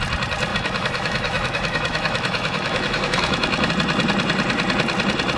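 Small outboard motor on a micro skiff idling steadily, with a fast, even pulse.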